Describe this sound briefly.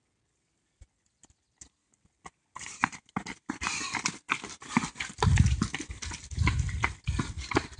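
Running footsteps of race runners passing on a brick-paved path: many quick, overlapping footfalls, with two busier, louder stretches.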